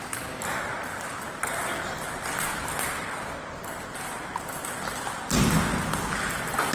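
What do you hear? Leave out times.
Table tennis ball clicking off bats and the table in a rally, the hits coming at irregular intervals.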